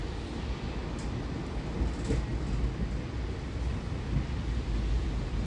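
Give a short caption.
Siemens Combino low-floor tram heard from inside the passenger compartment, running steadily with a low rumble from wheels and running gear.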